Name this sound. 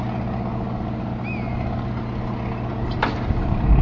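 engine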